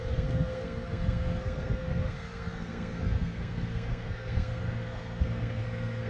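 Wind buffeting the microphone in an uneven low rumble, over a steady motor hum.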